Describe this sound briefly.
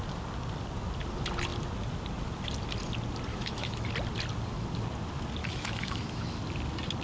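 Small waves lapping and splashing against a rocky shoreline in short, irregular slaps, over a steady low rumble of wind.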